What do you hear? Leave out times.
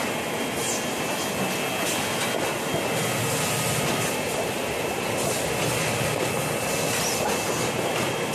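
Automatic toilet-paper and kitchen-towel roll packaging machine running: a steady clatter of conveyors and pushers with many clicks and knocks, and a few short high squeaks.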